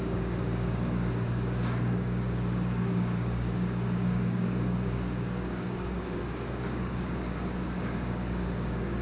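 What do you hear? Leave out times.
Bobcat S250 skid steer's diesel engine running under throttle while it works.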